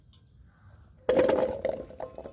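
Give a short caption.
Hands swishing and splashing cubes of ash gourd in water in a steel bowl, rinsing the limewater off the pieces.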